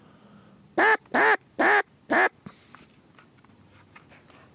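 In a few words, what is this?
duck call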